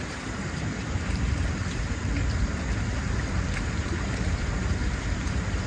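Wind buffeting the microphone: a steady, uneven low rushing noise with no distinct events.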